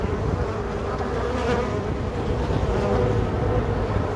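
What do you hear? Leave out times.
Honeybees buzzing steadily as they fly in and cluster at a small pipe entrance to the hive, a continuous hum of many wings.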